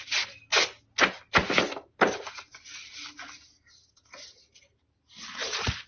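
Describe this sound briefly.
Paper rustling and crinkling as a card or sheet of paper is handled.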